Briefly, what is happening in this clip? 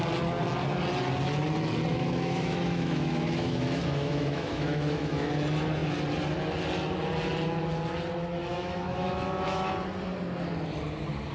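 Several four-cylinder dirt-track race car engines running hard around the oval, their pitch rising and falling as the cars accelerate, lift and pass.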